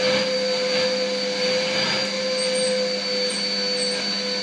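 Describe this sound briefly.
Vacuum cleaner running steadily with a constant whine, its suction sound swelling and easing as the hose is passed over a Shiba Inu's coat.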